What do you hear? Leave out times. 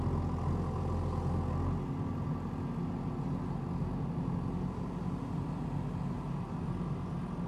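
JCB backhoe loader's diesel engine running steadily while the backhoe arm digs.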